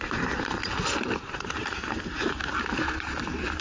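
Sheet of paper rustling and crinkling as it is folded by hand around a bundle of apple scion cuttings, with many irregular sharp crackles.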